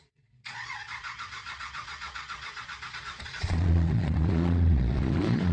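Car engine cranked by its starter with a fast, even chatter, catching about three seconds in and then revved repeatedly, its pitch rising and falling.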